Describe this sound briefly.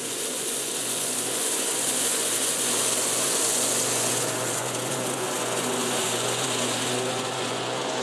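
PowerSmart 80V 26-inch cordless dual-blade lawn mower running under load, its two electric motors giving a steady hum over the hiss of blades cutting thick grass and dry leaves.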